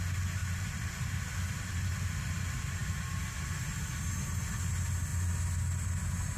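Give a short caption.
Police helicopter on the ground with its turbine running: a steady hiss with a low hum underneath.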